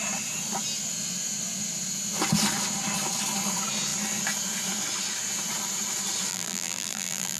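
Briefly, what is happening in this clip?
Bamboo sticks tapping and scraping against a plastic basin as they prod a giant centipede: a few sharp clicks.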